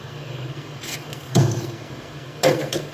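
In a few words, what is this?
frost scraping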